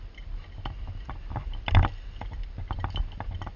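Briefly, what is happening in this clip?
Wind rumble and handling noise on a body-worn action camera as a climber moves along a granite ridge, with many scattered clicks, knocks and scuffs from boots and gear on the rock.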